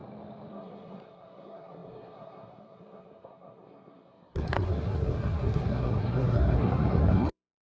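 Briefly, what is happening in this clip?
Vehicle engine and road noise, a steady hum with a few steady tones.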